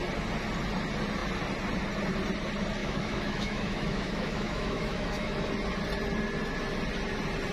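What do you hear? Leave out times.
Heavy tipper truck's diesel engine running steadily while its hydraulic hoist raises the dump body to tip a load of dirt.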